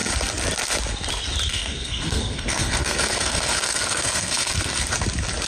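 Rustling and crackling of leaves and twigs, with scattered sharp clicks and snaps; no chainsaw is running.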